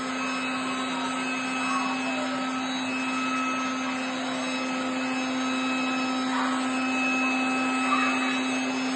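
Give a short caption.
Handheld leaf blower running steadily: an even rush of air over a constant motor hum.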